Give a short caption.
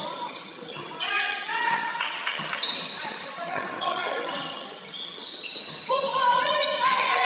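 Basketball game in a gym: the ball bouncing on the hardwood floor, short high squeaks, and players and spectators calling out, echoing in the hall.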